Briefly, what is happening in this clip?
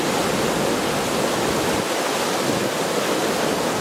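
River rapids rushing and churning over rock ledges and a low weir: a steady, even roar of water.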